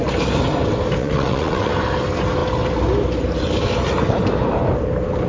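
A sportfishing boat's engine running steadily, a low drone with a constant hum, with wind on the microphone.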